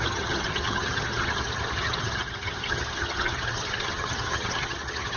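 Water pouring steadily out of a PVC pipe outlet into a pool. A small pool pump is flushing heated water out of home-built solar heater panels.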